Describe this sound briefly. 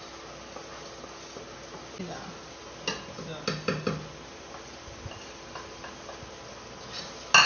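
Wooden spoon stirring a thick onion, garlic and ginger paste frying in oil in a pot, with a light sizzle.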